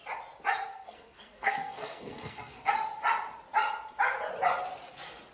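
Several kennelled dogs barking in excitement at feeding time as food is carried past their kennels: a few barks at first, then a steady run of about two barks a second.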